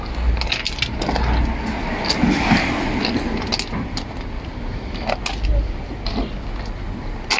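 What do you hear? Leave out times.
Footsteps crunching on gravel: irregular sharp crunches and clicks over a low rumble.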